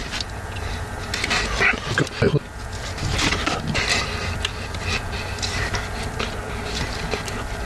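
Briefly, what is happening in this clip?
Fast-forwarded bench-work sounds from soldering wires onto an amplifier's power-supply board: irregular short clicks and knocks from tools and handling, coming quickly one after another.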